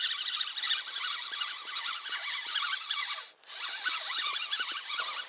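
Spinning reel being cranked, a fast gritty whirr as line is wound in. It stops briefly about three and a half seconds in for a new cast into the current, then cranking starts again.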